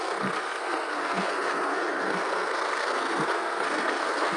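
Steady rush of wind and road noise from a motorcycle moving at speed on a wet road, heard through a helmet-mounted camera's microphone, with irregular low buffeting thumps.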